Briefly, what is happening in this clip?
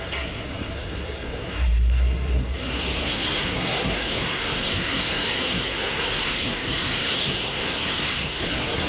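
Stationary steam engine running.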